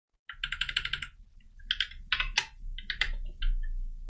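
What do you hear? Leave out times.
Typing on a computer keyboard.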